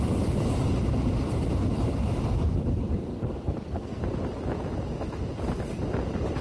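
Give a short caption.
Passenger train running at speed, heard from an open carriage door: a steady rumble of wheels on the rails.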